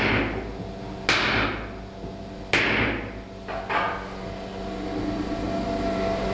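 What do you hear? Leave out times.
Hammer blows during the assembly of small infantry shovels (entrenching tools).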